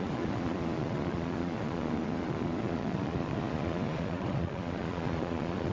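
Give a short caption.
Whitewater of Fourth Chilnualna Falls rushing over granite at the brink of the fall, a loud, steady rush of water heard close up.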